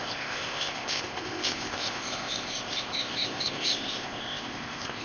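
Small birds chirping: many short, high calls, some in quick runs, over a light steady background noise, with a couple of sharp clicks.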